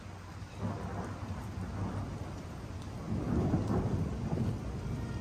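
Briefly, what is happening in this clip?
Rolling thunder over rain.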